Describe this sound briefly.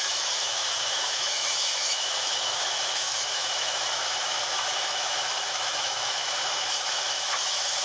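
Large sawmill band saw running and ripping wooden planks fed across its table: a continuous loud rushing noise with a thin steady high whine.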